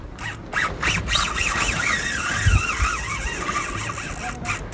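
Spinning reel's drag paying out line under a hooked piraiba catfish. It gives a high, wavering whine for a few seconds, with sharp clicks near the start and the end.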